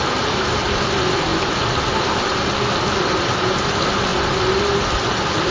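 Heavy rain falling steadily on a clay-tile roof and streaming off the eaves onto the wet ground, an even, unbroken hiss.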